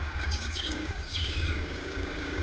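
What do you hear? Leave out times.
Go-kart engines running, their pitch rising and falling slowly with the throttle.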